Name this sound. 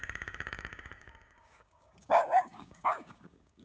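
dog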